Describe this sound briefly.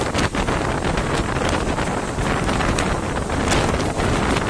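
Wind buffeting the microphone, which is held out of the open door of a moving passenger train, over the train's steady running noise on the rails, with scattered brief knocks.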